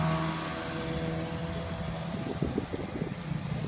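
Ferrari 360's V8 engine running at a steady note as the car pulls away at low speed, loudest at the start. The engine note dies away about halfway through, leaving wind buffeting the microphone.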